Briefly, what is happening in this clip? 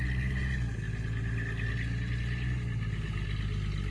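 Loaded Hyundai dump truck's diesel engine pulling steadily as the truck drives off across a field.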